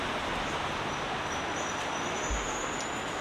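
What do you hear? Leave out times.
Steady city street traffic noise.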